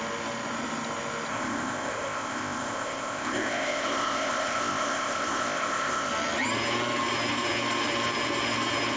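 Electric stand mixer running at low speed, beating a thick cream cheese mixture. Its motor steps up in speed twice, about a third of the way in and again about two-thirds in, each time getting louder with a higher whine.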